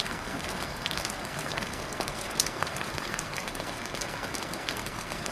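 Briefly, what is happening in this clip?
Steady rain falling on a surface, a dense even patter of many small drops.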